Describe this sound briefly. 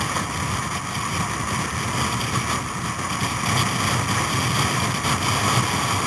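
Motorcycle engine running steadily at road speed, mixed with wind rushing over the microphone.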